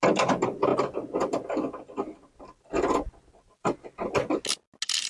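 Irregular light clicks, taps and scraping from hands working the tailgate latch's metal rods and plastic clips, with a denser cluster about two and a half seconds in and a hissier scrape near the end.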